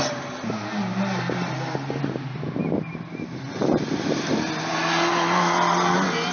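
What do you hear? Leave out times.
Rally car engine running hard at high revs.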